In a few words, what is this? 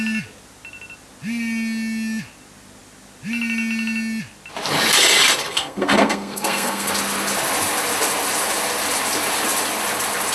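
phone alarm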